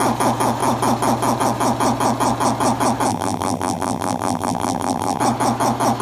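A 1930s Curtis belt-driven two-cylinder air compressor running and pumping air, chugging evenly at about five to six beats a second over a steady hum.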